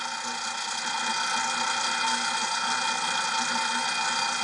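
Old commercial stand mixer running, its electric motor and gearing giving a steady hum with several fixed tones while the flat beater kneads suhama dough. The sound cuts off suddenly at the end.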